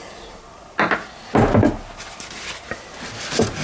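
A few knocks and clinks of metal cans handled and set down on a wooden workbench, a tin of fiberglass resin and the cut-off bottom of a drink can. The loudest, a double thud, comes about one and a half seconds in.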